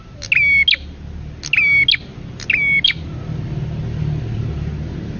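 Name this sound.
tailorbird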